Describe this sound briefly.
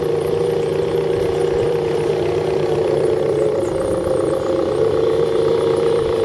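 Electric motors and gearboxes of several scale RC crawler trucks whining steadily as they crawl slowly over rocky dirt.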